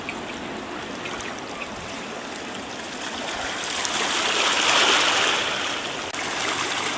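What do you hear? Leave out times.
Small waves washing and trickling over a stony shoreline.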